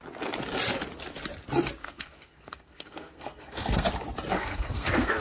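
Plastic packaging crinkling and rustling in a cardboard box as a bag of dry dog-food kibble is handled. It starts abruptly, with a heavier bump about three and a half seconds in.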